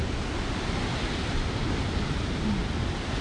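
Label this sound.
ocean surf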